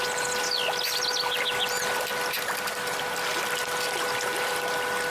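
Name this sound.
birds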